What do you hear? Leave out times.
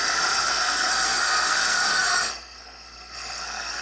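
Tesla-valve pulse jet engine running with a loud, high-pitched hissing scream.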